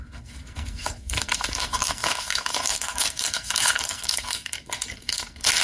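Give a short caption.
Foil wrapper of a trading card pack being torn open and crinkled by hand.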